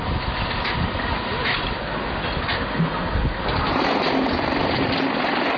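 A QT4-26 block making machine: metal clanks as its lever and mould are worked, then about three and a half seconds in its vibration motor starts and runs with a loud, steady hum.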